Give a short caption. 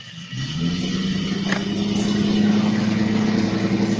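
A motor vehicle engine running.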